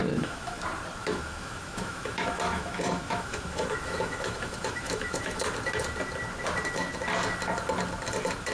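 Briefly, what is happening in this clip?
Irregular clicks and small metal taps of a screwdriver driving screws to fasten a ceiling fan blade to its blade arm.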